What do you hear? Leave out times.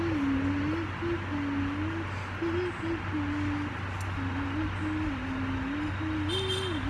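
A girl humming a meandering tune with her lips closed, over a steady low background hum.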